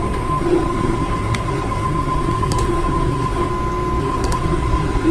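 A few faint computer-mouse clicks, spaced a second or more apart, over a steady high electrical whine in the background.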